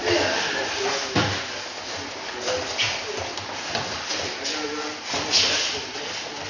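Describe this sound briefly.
Judo sparring on mats in a large hall: irregular thuds and scuffs of feet and bodies on the mats, with indistinct voices talking in the background.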